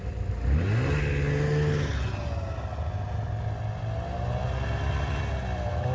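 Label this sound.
vehicle engine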